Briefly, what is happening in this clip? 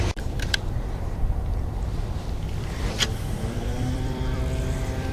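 Steady wind rumbling on the camera microphone.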